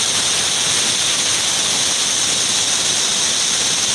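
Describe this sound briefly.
Steady, even rush of water from Shiraito Falls, a wide curtain of many thin streams pouring down a rock face into a pool.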